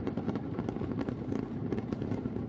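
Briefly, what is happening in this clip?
Fireworks bursting in a rapid, continuous barrage, the bangs overlapping one another.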